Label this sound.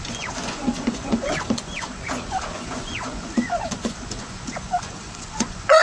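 rooster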